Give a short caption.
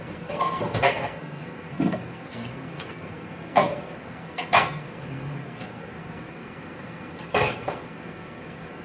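Steady low hum of a large indoor hall, broken by a scattering of short sharp knocks and claps.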